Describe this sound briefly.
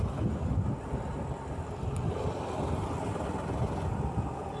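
Bajaj Pulsar RS200 motorcycle being ridden at steady town speed, heard from a helmet-mounted microphone: wind buffeting on the mic over the engine's running note.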